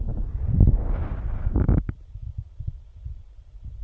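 Handling noise from a phone held by hand against a telescope eyepiece: rustling with a few sharp clicks that stop about two seconds in, then a faint low rumble.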